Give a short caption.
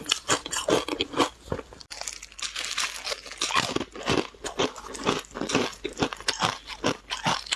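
Powder-coated ice chips bitten and chewed close to a clip-on microphone: a rapid, continuous run of crisp, crackly crunches.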